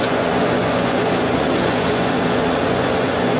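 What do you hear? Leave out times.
A steady mechanical background hum of several fixed tones.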